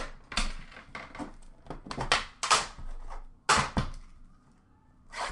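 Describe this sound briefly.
The cardboard and wrapping of a box of hockey cards being cut with a knife and torn open, in a run of sharp tearing and crinkling noises with scattered knocks as the packaging and the inner box are handled.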